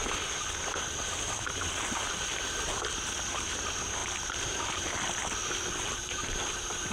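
Steady high-pitched chorus of night insects, with scattered footsteps on a dirt driveway.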